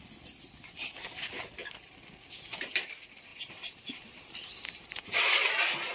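Light scattered clicks and rustles of fresh coriander, mint leaves and fried onions being dropped by hand onto rice in a large aluminium pot, with a louder burst of rustling noise lasting about a second near the end.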